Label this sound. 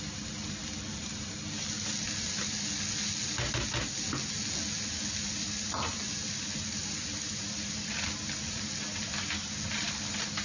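frying onion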